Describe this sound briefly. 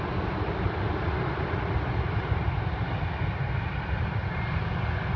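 Boeing 747-400's four jet engines spooling up to takeoff power, heard across the water.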